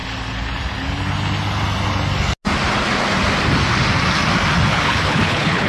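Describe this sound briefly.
Road traffic noise on snowy streets: vehicle engines running and a steady rush of tyre and wind noise.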